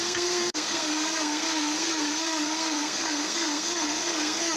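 Countertop blender motor running at full speed, pureeing celery, green apple, spinach, cucumber and water into a green drink; its pitch wobbles slightly up and down as the contents churn. The sound cuts out for an instant about three-quarters of a second in.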